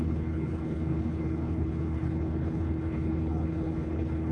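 Boeing 737's CFM56 turbofan engines heard from inside the cabin over the wing: a loud, steady drone with a constant hum over a low rumble.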